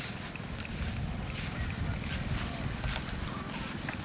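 A steady, high-pitched insect chorus drones without a break, with a low rumble underneath.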